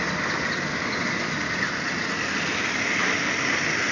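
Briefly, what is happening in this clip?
H0-scale model train, a BR55 steam locomotive model hauling armoured-train wagons, running on the track: a steady whirr of its electric motor with the rattle of wheels on the rails.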